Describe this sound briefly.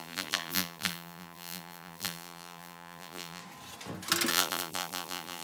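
Clinks and light clatter of the metal parts of an old stainless-steel seed-packing hopper being handled and fitted together, a flat ring set onto its rim and pressed into place.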